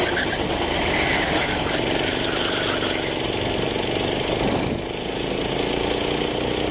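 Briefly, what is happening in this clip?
Go-kart engine at high revs heard from on board.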